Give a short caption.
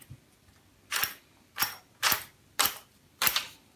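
Restored old steel scissors snipping through thin paper card again and again.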